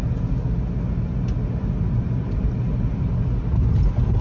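Steady low rumble of a moving car's engine and road noise heard from inside the cabin, getting louder about four seconds in.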